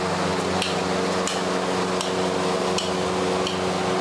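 Metal spatula clicking against a hot iron dosa griddle as dosas are flipped and lifted, a short sharp tap about every 0.7 seconds, over a steady kitchen hum.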